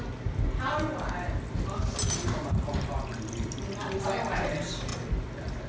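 Meat juices pouring and dripping off a plate into a small saucepan, with a sharp click about halfway through.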